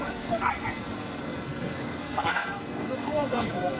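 Indistinct voices of people talking, over a steady low hum.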